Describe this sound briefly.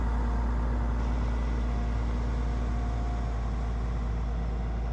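Case IH 9370 four-wheel-drive tractor's Cummins N14 six-cylinder diesel idling steadily.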